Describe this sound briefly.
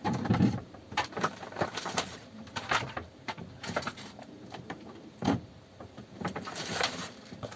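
Rummaging through a plastic bag: irregular rustling with scattered clicks and small knocks as items are handled.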